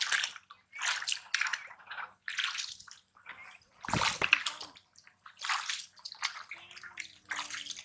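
Bare feet wading into a shallow, weed-choked muddy pond, each step sloshing in the water, with one heavier splash about halfway through.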